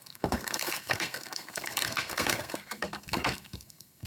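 Thin clear plastic blister packaging crinkling and crackling in a rapid, irregular string of snaps as an action figure is worked free of it by hand.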